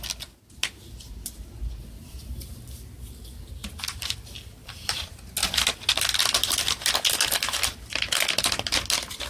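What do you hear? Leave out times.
Shiny plastic toy packaging crinkling and crackling as it is handled and torn open by hand.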